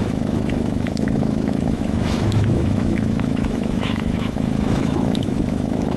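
Tabby kitten purring softly while its head is stroked, the purr swelling and easing with its breaths about once a second, with faint scattered clicks.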